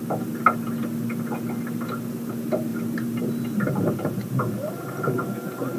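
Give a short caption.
A small motor hums steadily.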